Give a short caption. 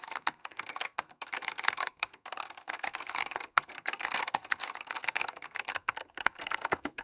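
Typing on a computer keyboard: a fast, irregular clatter of keystrokes with a couple of brief pauses.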